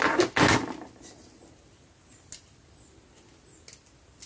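Handling noise on a wooden desk: a few clicks and a knock about half a second in, as a plastic TV remote is set down and the power adapter picked up. After that it is nearly quiet, with a few faint ticks from the cable being handled.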